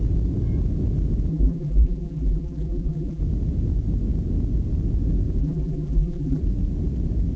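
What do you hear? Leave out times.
Jet airliner on its takeoff roll, heard from inside the passenger cabin: engines and wheels on the runway making a steady low roar.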